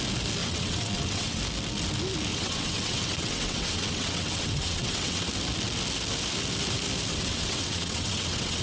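Heavy rain pelting a car's windscreen and roof, heard from inside the car while it drives, with wet-road tyre noise underneath. The sound is loud and steady.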